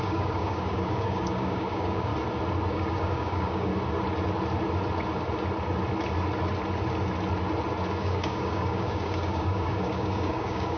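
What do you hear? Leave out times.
A steady mechanical hum runs throughout. Over it come a few faint scrapes and taps of a wooden spatula stirring a coconut-milk vegetable stew in a pan.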